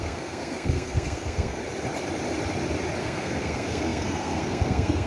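Sea surf washing onto a sandy beach as a steady wash, with louder low rumbles about a second in and again near the end.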